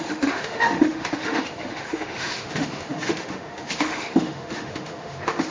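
Water sloshing and splashing irregularly as a hand scrubs the inside of a plastic RO water purifier storage tank.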